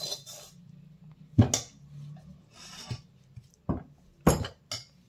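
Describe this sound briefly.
Steel spoon scraping and knocking against a stainless steel plate as a thick coconut barfi mixture is pressed flat, with about five sharp metallic clinks among the scraping.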